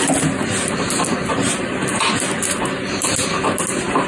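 Grooming scissors snipping hair along the edge of a puppy's ear: a few faint, sharp snips, one about two seconds in and a quicker cluster near the end.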